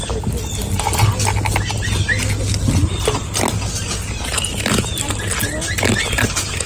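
A fox eating from a metal bowl, quiet chewing with four sharp crunches or clicks in the second half.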